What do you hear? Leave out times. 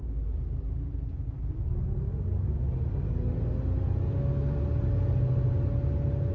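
Volvo B7TL double-decker bus's six-cylinder diesel engine heard from inside the passenger saloon while driving.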